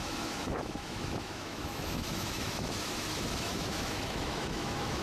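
Wind buffeting the handheld camera's microphone over a steady rushing background noise, with a few irregular short thumps.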